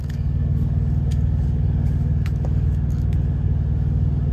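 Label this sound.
truck engine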